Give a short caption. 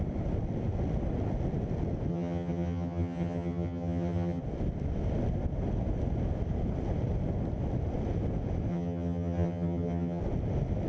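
Suzuki GSX1400 motorcycle cruising at a steady motorway speed, heard from a bike-mounted camera: a loud, even rush of wind on the microphone over the inline-four's engine and road noise.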